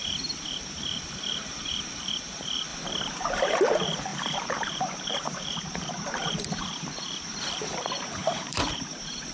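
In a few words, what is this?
insect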